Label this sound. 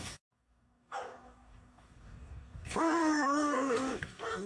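dog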